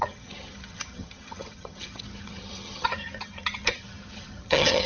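A few light clicks and clinks over a low steady hum. About four and a half seconds in, a motor starts abruptly and runs loudly and steadily, spinning the heavy 13-inch gyroscope wheel up toward 2,500 rpm.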